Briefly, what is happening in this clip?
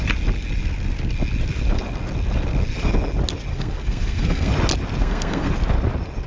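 Mountain bike descending over rough grass and rocks: wind buffets the microphone while the tyres rumble over the ground and the bike rattles and knocks over bumps.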